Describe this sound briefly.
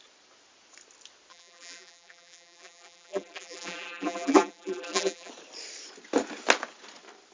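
Cardboard and plastic packaging being handled and rummaged through.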